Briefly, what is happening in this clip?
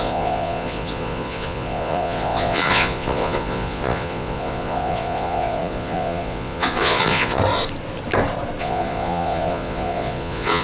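A metal spoon clinks and scrapes against a metal cooking pot as stir-fried food is stirred and scooped out, with irregular sharp clanks.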